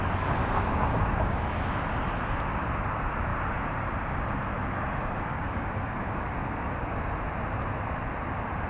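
Steady hum of road traffic, an even wash of noise with no distinct events.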